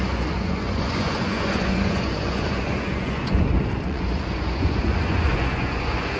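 Torrential rain in an electrical storm: a loud, steady rush of rain with a deep rumble underneath, swelling briefly about three seconds in.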